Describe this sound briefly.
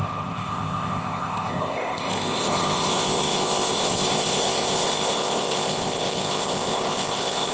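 Sewing machine running steadily at speed, its needle stitching freehand embroidery through fabric held in a hoop.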